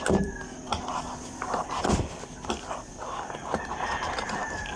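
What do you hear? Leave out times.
Hands handling an unboxed gimbal's cardboard box and packaging, with sharp knocks and clicks.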